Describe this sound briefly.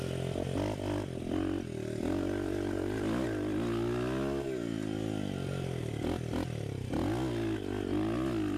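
Dirt bike engine revving up and down while being ridden.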